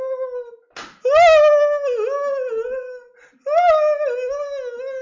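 A man letting out long, high-pitched wordless howls in celebration. One cry trails off about a second in, then two more follow, each starting sharply, held for about two seconds and wavering slightly down.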